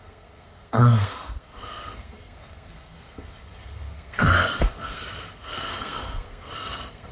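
Short breathy vocal noises from a person, altered by a voice-changer app: a loud grunt-like burst about half a second in, a sharp sneeze-like burst about halfway, then several short, weaker breaths.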